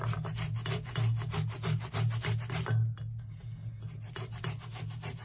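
Kinnow orange rind being rubbed against the fine teeth of a stainless steel box grater in quick repeated scraping strokes, grating off the zest. About two and a half seconds in there is a single louder knock and a brief pause before the strokes resume.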